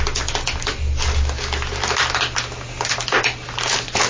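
Paper wrapping around a book crinkling and crackling as it is handled and pried at to get it open, with a few sharp crackles in the second half.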